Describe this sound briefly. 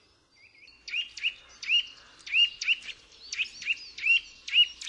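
Eurasian nuthatch calling.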